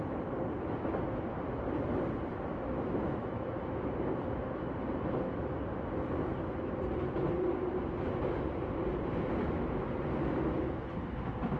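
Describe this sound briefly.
Running sound inside a JR East E231-800 series electric train, heard from directly above the traction motors of a motor car. The train runs at a steady speed.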